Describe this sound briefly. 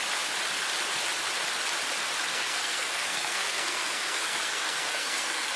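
Small waterfall sliding and splashing over rock slabs into a creek: a steady, even rush of water, bright and hissy with little low rumble.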